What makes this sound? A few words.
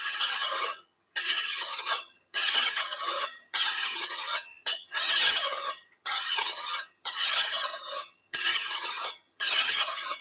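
trowel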